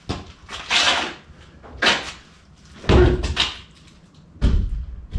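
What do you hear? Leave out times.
Irregular knocks and clatters of objects being handled and set down, about a dozen in all.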